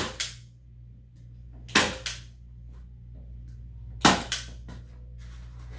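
A hand staple gun driving staples through canvas into a wooden stretcher bar, three times about two seconds apart. Each firing is a sharp snap followed by a second, slightly softer snap about a third of a second later.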